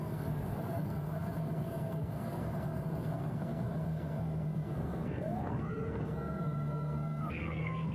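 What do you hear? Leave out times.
Kawasaki GTR 1400's inline-four engine running at a steady cruise under wind rush, its note changing pitch a few times.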